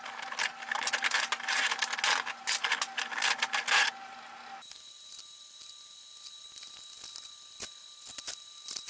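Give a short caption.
Small plastic parts clicking, knocking and rattling as 3D-printed clock gears and frame pieces are handled and fitted together by hand.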